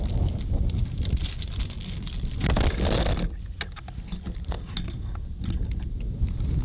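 Strong wind buffeting the microphone, a heavy low rumble throughout. About three seconds in, a loud rushing burst as the gusting wind knocks the camera over, followed by scattered knocks and clicks.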